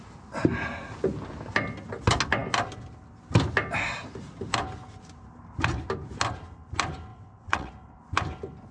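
Tapping and knocking on parts in the engine bay of a 1973 Ford F-350 before an attempt to crank its 390 V8: over a dozen sharp, irregularly spaced taps.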